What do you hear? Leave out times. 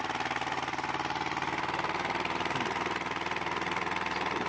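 Red Ursus tractor's diesel engine running at a steady, even pace.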